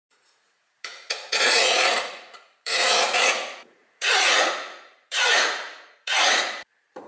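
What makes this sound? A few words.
file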